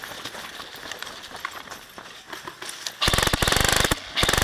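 VFC 416 airsoft electric gun firing on full auto from a mid-cap magazine: a fast, even rattle of shots that starts about three seconds in, breaks off briefly and starts again. Before it come scattered clicks and gear rustle.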